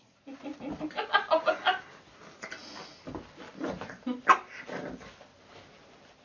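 French bulldog puppy barking and yapping: a quick run of yaps about a second in, then scattered single barks, the loudest near four and a half seconds in.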